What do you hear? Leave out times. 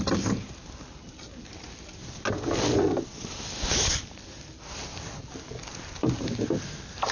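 A small herring splashing and thrashing at the water's surface as it is reeled in and scooped into a landing net, with knocks and clicks of tackle and net against the boat.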